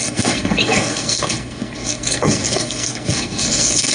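A cat chewing and licking a treat: faint, irregular clicks and smacks, one louder about halfway through.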